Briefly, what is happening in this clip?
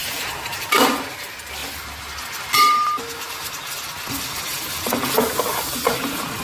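Pieces of mutton frying in hot oil with browned onions, sizzling steadily.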